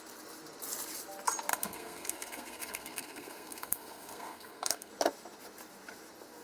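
Aluminium foil crinkling, then a pepper mill grinding black pepper: a run of small crunching clicks, with a few sharper clicks about three and a half to five and a half seconds in.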